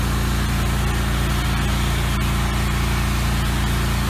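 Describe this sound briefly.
Small engine of a pressure washer running steadily at a constant pitch, with the hiss of its high-pressure water jet blasting into leaf litter and soil.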